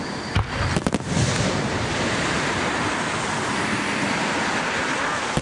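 Aerial fireworks shells bursting. A sharp bang comes about half a second in, then a quick cluster of three more bangs, then continuous crackling and rumbling echo. Two more bangs come near the end.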